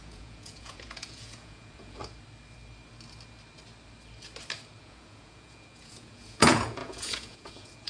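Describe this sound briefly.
Paper pattern pieces being handled and stuck down on a work table: scattered light rustles and clicks.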